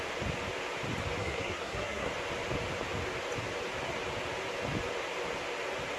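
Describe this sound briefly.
Steady whir of a room fan with a faint hum, and faint scattered rustles of hair being combed out.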